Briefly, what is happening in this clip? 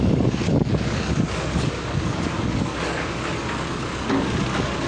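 Diesel engine of a backhoe loader running, its level rising and falling unevenly.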